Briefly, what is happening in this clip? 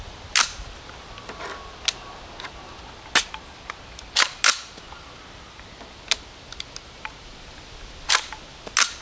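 Frozen AR-15 dry-clicking: the hammer snaps forward and the action is worked by hand over and over, making about a dozen sharp metallic clicks, some single and some in quick pairs, with no shot fired. The hammer falls but the round does not go off, which the shooter takes for a frozen firing pin.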